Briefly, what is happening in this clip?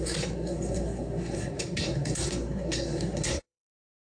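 Foil capsule being peeled and torn off the neck of a sparkling wine bottle.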